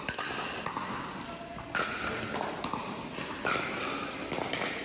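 Pickleball rally: paddles hitting a hard plastic ball, sharp pops about once a second with smaller clicks between, in a large indoor hall.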